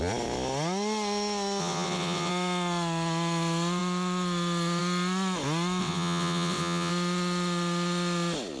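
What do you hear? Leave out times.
Two-stroke chainsaw, newly built and still being broken in, bucking a Douglas fir log.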